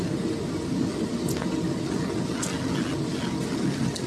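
Steady low engine-like rumble, with a few light clicks of a spoon and chopsticks against a ceramic noodle bowl.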